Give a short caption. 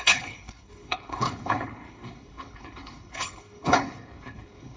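Steel plate and bolts clinking and knocking against the tractor's frame as bolts are fitted through the plate by hand: irregular metallic clicks and knocks, some ringing briefly.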